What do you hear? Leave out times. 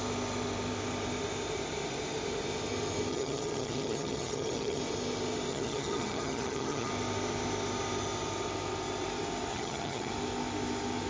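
Homemade 20 cm disc sander's 220 V electric motor running with no load, a steady whir and hum of the spinning disc.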